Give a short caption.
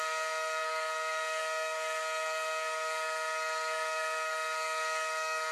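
Federal Signal Model 5T outdoor warning siren sounding a loud, steady tone at full pitch, without rising or falling. This is the steady Alert signal of a monthly warning-siren test.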